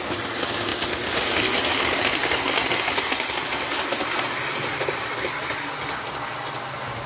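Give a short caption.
Model train running past on the layout track.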